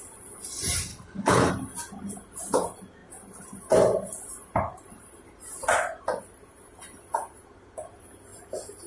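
Dough being kneaded by hand in a steel bowl: irregular dull knocks and thumps as the knuckles press the dough down and the bowl shifts against the counter, the loudest about one and a half and three and a half seconds in.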